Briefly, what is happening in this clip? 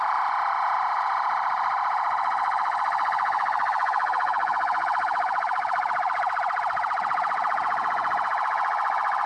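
Several police vehicle sirens sounding together, their rising and falling tones overlapping in a steady, unbroken chorus.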